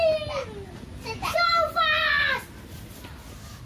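Children shouting during a football game: a high call at the start that falls in pitch, then a longer shout about one and a half seconds in.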